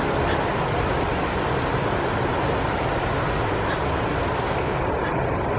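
A steady, even rumble of outdoor background noise, heaviest in the low range, with no distinct calls or splashes standing out.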